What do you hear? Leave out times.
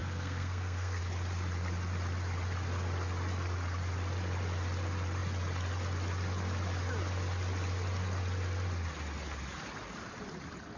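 A boat's motor running steadily under way, a deep even hum over a rushing noise of water and wind.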